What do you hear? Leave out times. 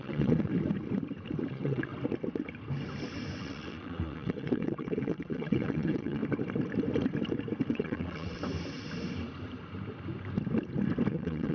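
A scuba diver breathing through a regulator, heard underwater.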